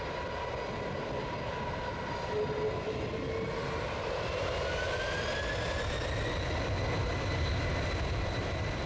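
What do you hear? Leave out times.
Boeing 767-300's twin jet engines running with a steady whine.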